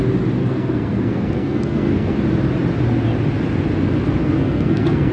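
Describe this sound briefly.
Steady low hum of a vehicle engine running, with a few faint clicks over it.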